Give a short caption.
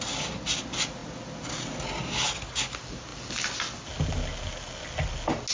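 Sharpie permanent marker drawing on paper: rubbing strokes.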